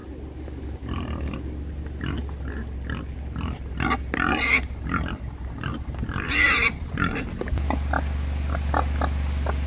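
Wild boars grunting, with louder short bursts about four and six seconds in. A steady low hum comes in near the end.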